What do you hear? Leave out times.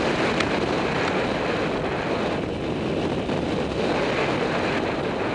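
Wind rushing over the microphone of a camera riding on a road bike at speed.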